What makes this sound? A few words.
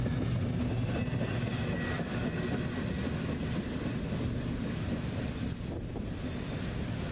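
freight train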